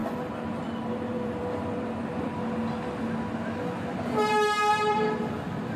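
Indian Railways passenger train running past with a steady rumble and hum. About four seconds in, a train horn blows once for about a second.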